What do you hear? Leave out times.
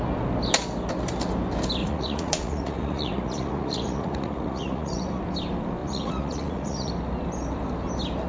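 Small birds chirping rapidly and continuously over the low, steady drone of a light aircraft's propeller engine passing overhead.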